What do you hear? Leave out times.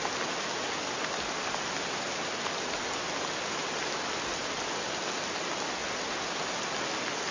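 Steady rain falling, an even, unbroken hiss with no pauses.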